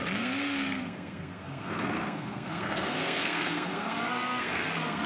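Drag-racing car engines at full throttle down the strip, the pitch rising and falling several times.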